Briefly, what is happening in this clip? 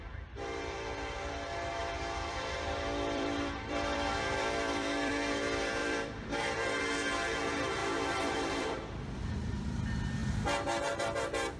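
Diesel locomotive air horn sounding four long multi-note blasts with short breaks between them.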